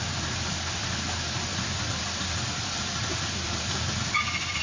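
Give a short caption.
Pork pieces starting to fry gently in fat in a nonstick pan: a steady low hiss over a constant hum.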